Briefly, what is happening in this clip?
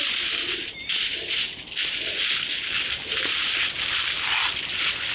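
Aluminium foil crinkling and rustling as it is folded and pressed around a whole fish, in many short, irregular crackles.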